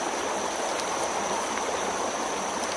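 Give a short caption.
River water rushing steadily over stones.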